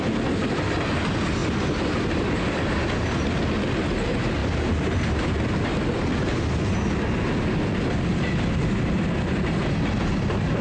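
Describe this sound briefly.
Freight train cars, mostly covered hoppers, rolling past close by: steel wheels running on the rails in a loud, steady rumble.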